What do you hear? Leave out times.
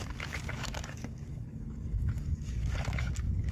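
Rustling, scraping and knocking of fishing gear and clothing being handled.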